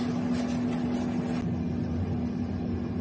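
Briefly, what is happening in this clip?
Dishware clinking in a kitchen over a steady, low appliance hum.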